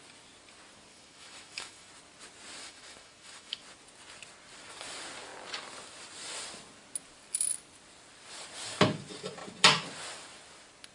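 Handling of small steel parts: light clicks and clinks of bolts, nuts and a steel tension arm with its idler wheel being fitted together, with a sharp high clink and then two louder knocks close together in the second half.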